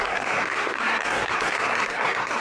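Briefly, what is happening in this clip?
Audience applauding.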